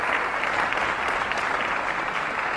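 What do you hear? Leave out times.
Audience applauding, a dense steady clapping that gradually fades away.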